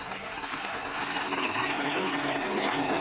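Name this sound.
miniature train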